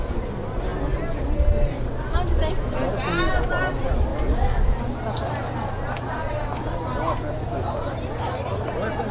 Trabalho Realizado para a disciplina de Sonorização I- Marina Mapurunga- UFRB
Liz Riscado
Brazil, 19 January, 06:26